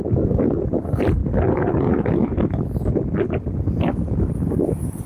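Wind buffeting a phone microphone, a loud uneven rumble, over the sound of cars driving round a roundabout.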